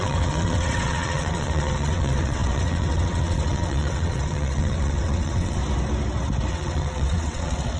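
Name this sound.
lawn mower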